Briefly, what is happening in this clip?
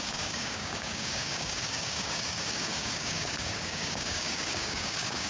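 A steady rushing hiss of outdoor noise, with a few faint light clicks scattered through it.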